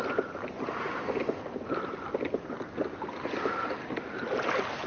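Water lapping and dripping against a kayak's hull: many small irregular splashes and ticks, with a slightly fuller splash about four and a half seconds in.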